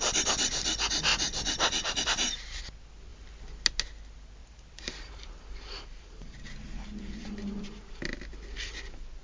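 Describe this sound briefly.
Close-up rubbing and scratching of a tool or cloth on small watch parts at the bench.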